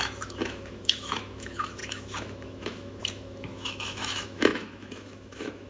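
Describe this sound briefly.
Close-up crunching of crushed ice being bitten and chewed.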